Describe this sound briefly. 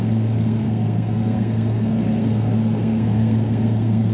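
Jet airliner cabin noise heard from a window seat as the plane rolls along the runway: a steady rumble of engines and wheels.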